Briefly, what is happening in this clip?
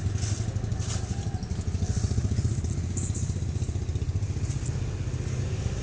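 A small engine running steadily at idle, a low pulsing hum, with a few faint clicks and crackles over it.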